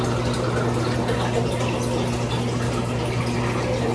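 Aquarium water trickling and dripping, likely at a filter outflow, over a steady low electrical hum.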